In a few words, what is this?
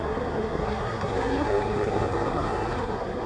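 wood chipper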